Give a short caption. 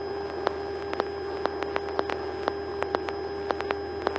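Light aircraft cockpit sound heard through the headset intercom feed: a steady electrical whine with many irregular faint clicks, over a faint low engine drone.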